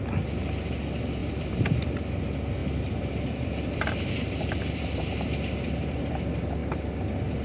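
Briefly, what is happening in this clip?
Steady low background noise, with a few short sharp plastic clicks as a battery is fitted into a Spectra SP85 GNSS receiver and the unit is handled.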